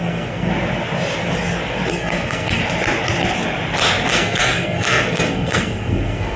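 Massage therapist's hands slapping the body in a quick series of percussive strikes: a run of lighter slaps, then about six harder, sharper ones roughly a third of a second apart.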